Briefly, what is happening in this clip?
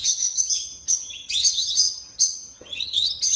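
A pair of peach-faced lovebirds (lutino, yellow with peach faces) chirping and calling in shrill, rapid bursts, one cluster after another with short pauses between.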